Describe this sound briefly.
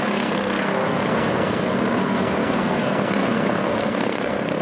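Racing mini trucks' engines running hard at speed as several trucks lap the oval together, a loud, steady engine sound that never lets up.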